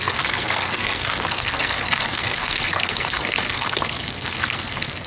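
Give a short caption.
Steady stream of water from a garden hose splashing onto the surface of a canal, with small irregular splashes where it lands on a drinking manatee's snout.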